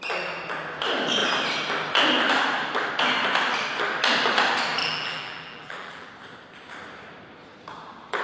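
Table tennis ball struck back and forth between rubber paddles and bouncing on the table in a fast rally, each hit a sharp ringing click. The hits stop about four and a half seconds in when the point ends, with a few scattered ball bounces after.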